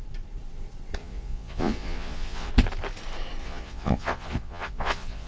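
Table knife scooping cheese spread from a jar and spreading it on a burger bun: a run of small clicks, knocks and scrapes, the sharpest click about two and a half seconds in.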